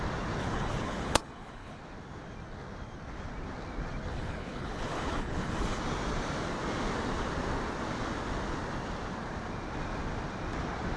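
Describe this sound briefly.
Steady rush of wind over an onboard camera's microphone in flight, with no engine tone.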